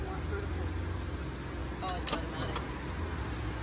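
Low, steady rumble of a taxi idling at the curb, with a few sharp clicks about two seconds in and faint voices.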